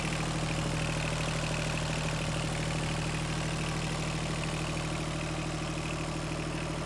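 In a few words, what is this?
tractor engine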